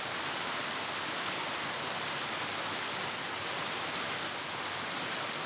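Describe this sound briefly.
Rocky mountain stream rushing and splashing over boulders in small cascades, a steady, even rush of water.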